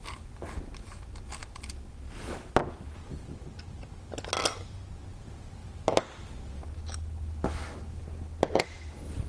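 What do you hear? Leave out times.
Scattered clicks, taps and light scrapes of a hex screwdriver and metal airgun parts being handled while the cheek rest screw of an FX Wildcat air rifle is undone and the parts are set down on a table, over a low steady hum.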